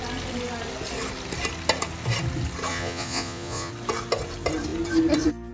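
Paneer and onion masala sizzling in a hot nonstick kadai, with frequent short scrapes and knocks of stirring against the pan. The sizzle cuts off abruptly near the end.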